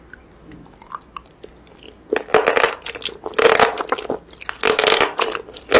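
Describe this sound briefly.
Close-miked eating of sauce-coated enoki mushrooms.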